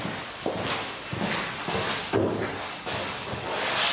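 Footsteps on a hard floor, a step about every half to two-thirds of a second, with dull thuds.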